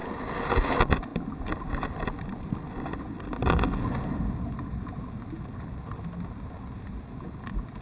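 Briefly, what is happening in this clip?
Underwater sound picked up by a GoPro in its waterproof housing lying on the seabed: a muffled low wash of water with scattered clicks and knocks.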